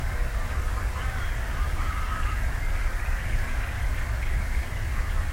workum: suderseleane - the city, the country & me: birds, frogs, insects
birds of the nearby bird sanctuary, frogs, insects, me
the city, the county & me: june 12, 2014
Workum, The Netherlands